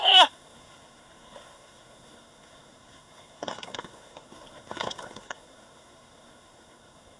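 A short, loud squeak about a quarter-second in, then two brief bursts of rapid splashing and clattering around four and five seconds in, as a hooked skipjack tuna thrashes at the surface while the handline is hauled alongside a small outrigger boat.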